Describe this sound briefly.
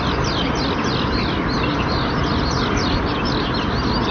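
Many birds chirping and singing in spring countryside over a steady background hiss.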